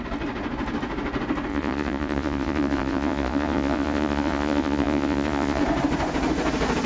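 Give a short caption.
Three-cylinder steam locomotive 46100 'Royal Scot' working hard past with a heavy exhaust.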